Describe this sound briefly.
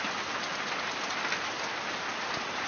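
Steady rain falling.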